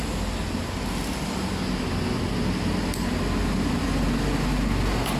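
Steady low rumble of background machine or traffic noise, with a few sharp metallic clicks from about halfway on, as a small hand tool works on acrylic nails.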